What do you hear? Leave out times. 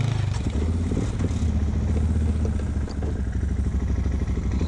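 ATV engines running along a trail, their revs rising and falling as they ride.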